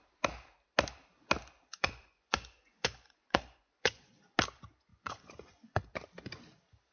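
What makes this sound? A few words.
lake waves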